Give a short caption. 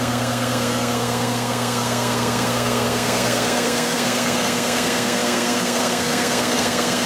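Generac 25 kW standby generator's Fiat propane engine running steadily, a constant hum with a stack of even tones.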